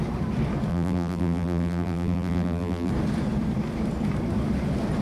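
Steady low rumble of a passenger train in motion, its cars rolling and rattling on the track.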